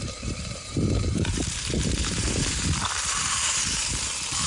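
Chicken breast frying in a small pan, its sizzle swelling from about a second in once the lid comes off, with low thumps just before.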